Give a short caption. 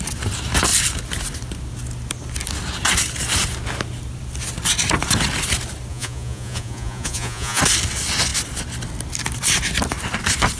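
Stiff paper pages of an autograph book turned and handled by hand: paper rustling.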